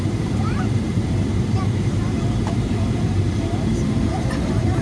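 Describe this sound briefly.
Airliner cabin noise on the descent to landing: a steady, loud rumble of engines and rushing air, with faint voices in the background.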